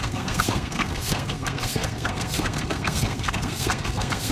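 Yanmar HC 10 hp single-cylinder diesel engine running, with a low rumble under an even, rhythmic clacking from its rocker arms and valve gear, a sharp click roughly every two-thirds of a second with fainter ticks between.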